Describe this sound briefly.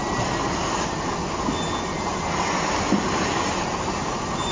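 Rotary goat milking parlour machinery running: the steady mechanical noise of the turning platform and milking equipment.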